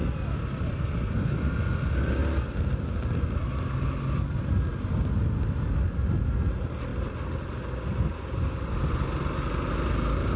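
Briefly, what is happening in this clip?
Yamaha Crosser motorcycle's engine running with road noise while riding, picked up by a phone's microphone with little wind noise.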